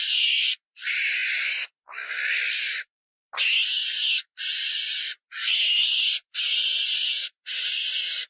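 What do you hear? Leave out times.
Lure recording of a chồn đèn, a small mongoose, calling.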